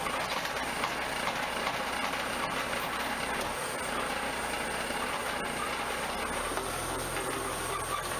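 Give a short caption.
Oilfield bed truck's diesel engine running steadily under load, driving the winch that hauls a stuck cement bulker.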